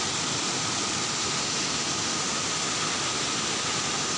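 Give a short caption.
Loud, steady rush of a waterfall, white water pouring and churning over rock ledges.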